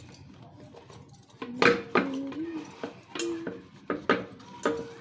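Hands lining a pressure cooker with banana leaves: several sharp knocks and clinks against the metal pot in the second half, each ringing briefly.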